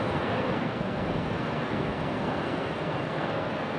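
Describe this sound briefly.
Jet airliner passing close by.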